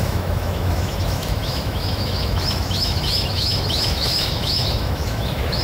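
A small bird calling a run of short, repeated high notes, about three a second, starting about one and a half seconds in and stopping near the end, over a faint steady outdoor rumble.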